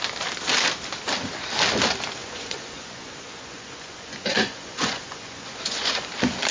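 Handling noises as a person climbs off a motorcycle frame and moves it: rustling and shuffling, a sharp clunk about four seconds in, and a few lighter knocks near the end.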